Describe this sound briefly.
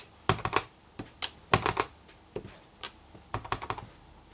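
Clear acrylic stamp block repeatedly tapped onto an ink pad and pressed down onto card stock.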